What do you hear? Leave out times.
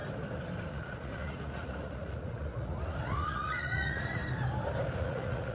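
Vekoma junior roller coaster train running along its steel track with a steady rumble.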